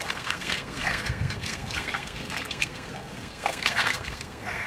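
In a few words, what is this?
water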